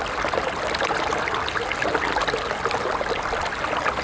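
A stream running: a steady rush of flowing water dotted with many small gurgles and splashes.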